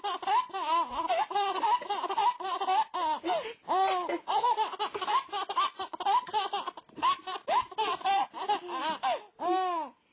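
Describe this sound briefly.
A baby laughing hard.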